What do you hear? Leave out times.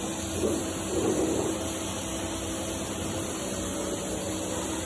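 Cordless drill spinning a round brush attachment, scrubbing degreaser foam into a car's floor carpet: a steady motor whine with the brush rubbing on the wet carpet.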